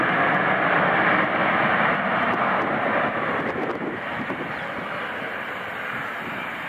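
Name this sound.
jet engine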